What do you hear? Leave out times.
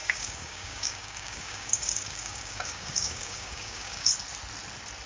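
Flour-coated meatballs shallow-frying in oil over low heat: a faint, gentle sizzle with scattered irregular crackles and pops.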